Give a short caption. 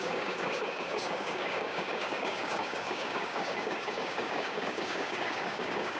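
Passenger carriages of a steam train rolling steadily past close by, with continuous wheel-on-rail noise.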